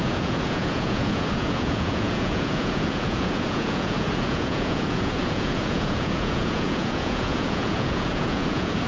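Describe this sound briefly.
Waterfall: water rushing down in a loud, steady, unbroken wash of noise.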